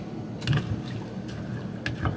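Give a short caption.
A few faint knocks and clicks of a spoon against the pot of a microwave rice cooker as rice and water are stirred.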